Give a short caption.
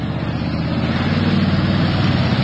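Pickup truck engine revving as it drives through muddy puddles on a dirt road, its tyres throwing up mud and water.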